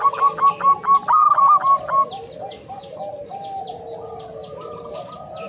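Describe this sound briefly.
Male zebra dove (perkutut) in breeding condition cooing.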